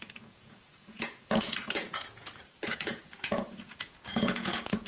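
Steel combination wrench clinking and knocking against a bolt and the metal light-stand frame as the bolt is cranked down: a string of irregular metallic clinks, the loudest about one and a half seconds in and again near the end.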